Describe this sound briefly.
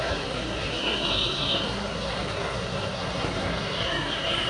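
Pressure washer running steadily, its high-pressure spray hissing in short spells as it blasts dirt off a boat's fiberglass swim platform.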